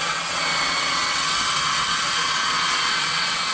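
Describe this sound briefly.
Hart 6½-inch cordless circular saw ripping lengthwise through a wooden board under steady load, motor whining and blade cutting without stalling.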